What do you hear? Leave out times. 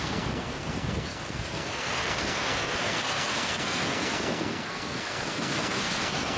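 Small lake waves breaking and washing up the sand in steady, swelling surges.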